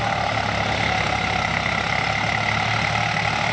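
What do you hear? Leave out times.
Swaraj tractor's diesel engine running steadily while pulling a tine cultivator through the soil.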